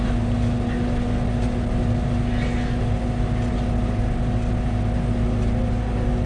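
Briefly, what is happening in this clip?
Liebherr 914 Compact wheeled excavator's diesel engine running at a steady speed, an even hum with no revving, with a few faint clicks over it.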